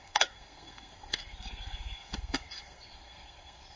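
Thermos cap and cup clicking and knocking against the flask as it is handled: one sharp click about half a second in, then several lighter knocks over a low handling rumble, with small birds chirping faintly in the background.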